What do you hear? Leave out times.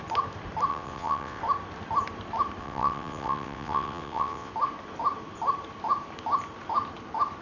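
White-breasted waterhen calling.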